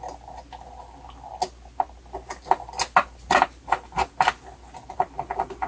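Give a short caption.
Screwdriver driving a small screw back into the Pioneer PL-560 turntable's chassis: a faint, irregular run of metallic clicks, taps and light scraping.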